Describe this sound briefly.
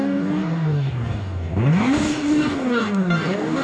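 Rally car engines at full throttle, the note sweeping up and falling back again and again with gear changes and lifts off the throttle, with tyre squeal.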